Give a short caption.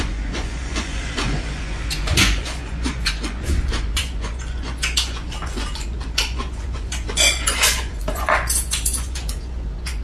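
Metal spoons and chopsticks clinking and scraping against ceramic bowls and plates during a meal: scattered small clicks.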